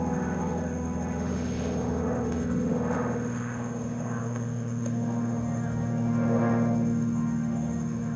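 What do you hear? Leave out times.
Cirrus SR20 light single-engine propeller plane flying overhead.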